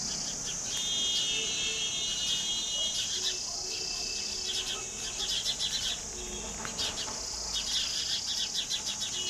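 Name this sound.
insects and birds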